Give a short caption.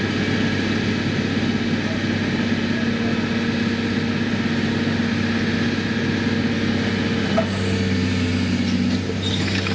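Demolition excavator's diesel engine running under load at a steady, loud drone while its hydraulic arm works its grab.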